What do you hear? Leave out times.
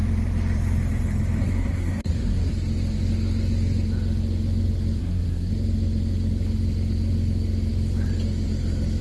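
An engine idling, a steady low hum with no change in speed.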